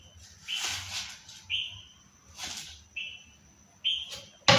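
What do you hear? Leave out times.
Clinks and knocks of a spoon against a blender jar and of containers and a bottle cap being handled.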